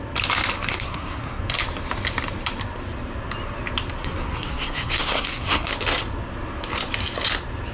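Small plastic parts bags crinkling and light clicks of small hard parts being handled on a workbench, in short irregular bursts.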